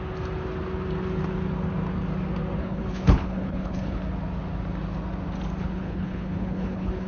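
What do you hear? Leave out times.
Ford Crown Victoria Police Interceptor's 4.6-litre V8, with 308,000 miles on it, idling steadily with a constant hum.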